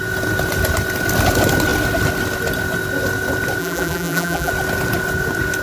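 A flock of domestic pigeons cooing as they crowd together to feed, with scattered faint clicks of pecking and shuffling. A thin, steady high tone sits in the background.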